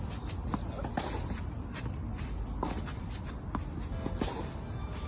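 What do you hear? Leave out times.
Tennis rally.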